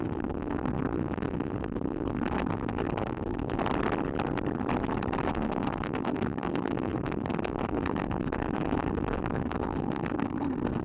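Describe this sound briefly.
Steady rushing noise of a mountain bike descending fast on an asphalt road: wind on the camera microphone and tyre rumble, with scattered rattling clicks from the bike.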